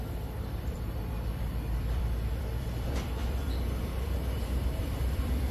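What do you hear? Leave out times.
Passenger train carriages rolling past the platform as the train pulls out of the station: a steady low rumble that grows gradually louder.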